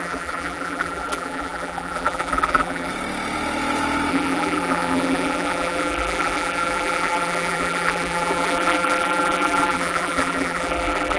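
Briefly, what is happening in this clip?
Vespa PX 150 scooter's two-stroke single-cylinder engine running under way.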